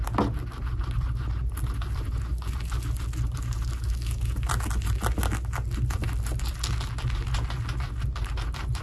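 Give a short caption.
Two guinea pigs biting and chewing crisp celery stalks: faint, irregular crunching and tearing of the fibrous stalks.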